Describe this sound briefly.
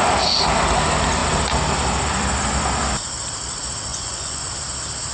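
Crickets chirring steadily on one high note.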